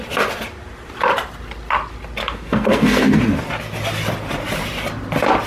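Cardboard box being opened and handled: a few sharp taps and knocks as the lid flaps are folded back, with paper and packaging rustling as the contents are shifted.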